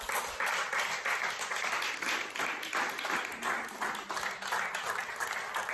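Small audience applauding, a dense clatter of many hands clapping that starts abruptly.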